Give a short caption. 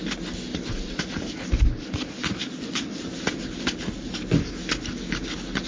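Baseball trading cards being handled and flipped through one by one: faint quick slides and ticks of card stock, with a few soft thumps.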